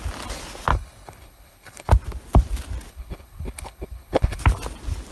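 Rocks being set down by hand to build a fire ring, knocking against each other on dry ground: about four separate sharp knocks, with the loudest about a second in.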